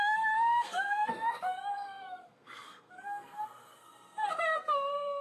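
A boy crying hard: a series of long wailing cries, several sliding down in pitch at the end, with a gasping breath between them.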